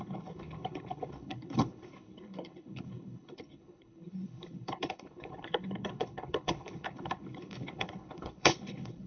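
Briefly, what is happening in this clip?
Hand screwdriver unscrewing the screws on the plastic underside of a Roomba robot vacuum: small, irregular clicks and taps.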